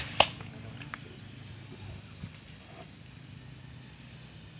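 A couple of sharp clicks just after the start, then birds chirping softly with short, high, repeated calls over a quiet outdoor background.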